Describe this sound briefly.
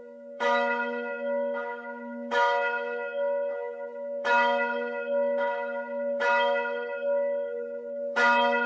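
Full peal of several church bells played on a bell-simulator program: the bells strike over a steady hum, overlapping and repeating.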